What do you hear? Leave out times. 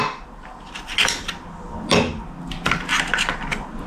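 Ice cubes being pried out of a plastic ice cube tray and dropped into a glass mug.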